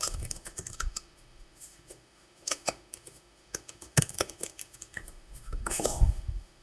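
Typing on a computer keyboard: a run of irregular keystroke clicks as a short sentence is typed, with a brief soft hiss about six seconds in.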